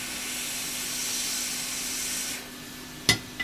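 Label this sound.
hot air station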